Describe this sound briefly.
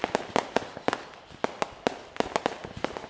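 Fireworks display.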